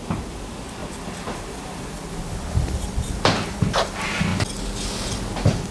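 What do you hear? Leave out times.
Straight razor slicing through damp hair at the nape in short scraping strokes, slide-cutting the ends to texture them.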